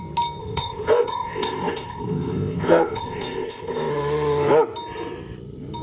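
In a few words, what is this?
animal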